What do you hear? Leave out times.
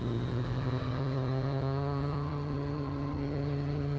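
Triumph Street Triple RS three-cylinder engine under way, its revs falling and rising slowly several times as the bike slows and accelerates.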